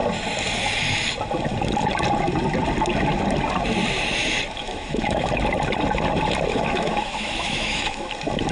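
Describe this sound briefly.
Underwater sound of a scuba diver's regulator breathing: a continuous bubbling gurgle from the exhaust bubbles.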